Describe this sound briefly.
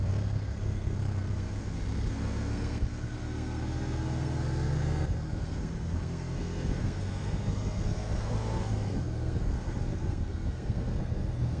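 Ducati Monster 1200's L-twin engine running steadily under way.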